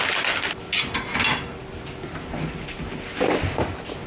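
Plastic shaker bottle shaken hard for about a second and a half, the drink sloshing and rattling inside. Later come a few light knocks of plastic tubs handled on a kitchen counter and a sharp click near the end.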